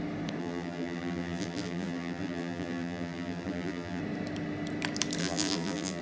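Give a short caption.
A plastic ladle stirring and lifting thick, chunky soup in a slow cooker's crock.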